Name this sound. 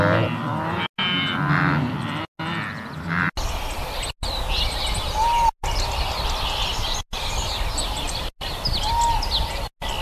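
wildebeest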